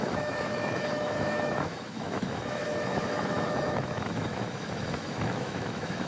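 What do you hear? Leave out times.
Passenger train running along the track, heard from aboard.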